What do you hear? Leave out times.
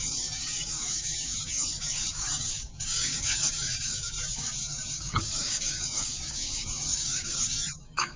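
Stick of charcoal scribbling back and forth across a sheet of paper, a continuous dry scratching hiss with two short breaks, laying down a solid charcoal ground to draw into. A couple of sharp ticks.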